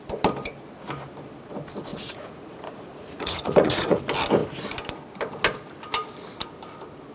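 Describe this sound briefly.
Hand ratchet clicking in short, irregular runs, with occasional sharp single clicks and metal clinks, as bolts are loosened with a ratchet and wrench.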